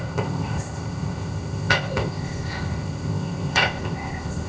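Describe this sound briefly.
Metal ladle clinking against a granite-coated frying pan as it scoops hot sugar syrup and pours it over skewered fruit.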